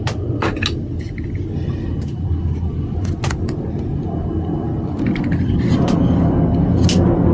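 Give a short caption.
Cut-down red frying pan bins full of screws being swung out and handled on their hinges, with screws rattling and light metal clicks.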